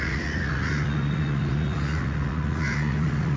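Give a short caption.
Crows cawing over and over, with a steady low hum underneath.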